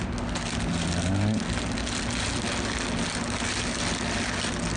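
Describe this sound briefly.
Clear plastic bag crinkling and rustling as hands open it and handle the parts inside, in irregular crackly bursts.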